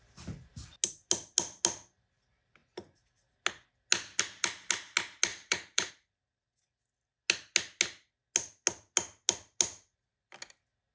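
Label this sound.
wooden mallet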